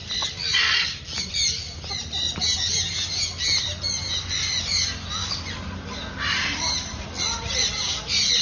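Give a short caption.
Many aviary birds chirping and squawking at once, a constant overlapping chorus of short high-pitched calls.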